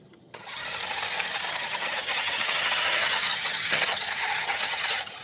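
Remote-control toy quad's motor and gears whirring as it drives over gritty snow, starting suddenly about half a second in and cutting off shortly before the end.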